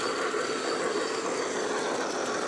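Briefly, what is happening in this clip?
1:32-scale (Gauge 1) model trains running along the layout's track: a steady rolling, running noise of the wheels on the rails and the trains' drive.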